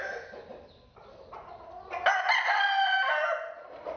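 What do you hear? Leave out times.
American Sil (Asil) gamecock roosters crowing again and again, about eight crows, some louder than others.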